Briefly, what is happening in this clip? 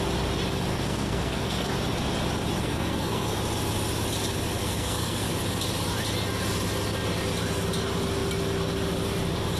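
Fairground ambience: a steady low mechanical hum from ride machinery and generators under scattered voices of people nearby.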